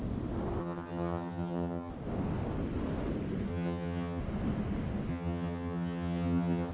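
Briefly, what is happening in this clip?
Wind rushing over a helmet-mounted action camera's microphone in skydiving freefall, a loud steady roar of air that surges and eases a few times.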